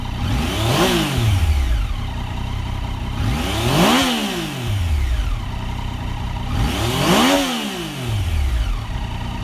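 2016 Yamaha FJ-09's 847 cc inline-three engine idling in neutral and revved three times, each blip a quick rise and fall in pitch, about three seconds apart.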